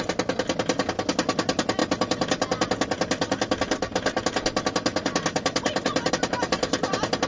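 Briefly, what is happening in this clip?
A steel hyper coaster's chain lift clacking in a rapid, even rhythm as the train climbs the lift hill.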